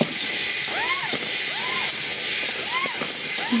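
A small battery-powered toy robot running on a hard floor: a steady loud hiss with a whine that rises and falls in pitch about once a second.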